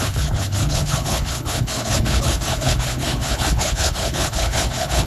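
Peeled cucumber being rubbed up and down the fine side of a stainless steel box grater: a rapid, regular rasping, one stroke after another, as it is shredded finely.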